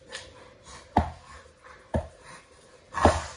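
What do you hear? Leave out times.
Chocolate Labrador retriever play-wrestling on its back on a hard floor.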